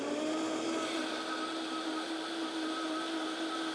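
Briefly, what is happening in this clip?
Vitamix Venturist V1200 blender motor running.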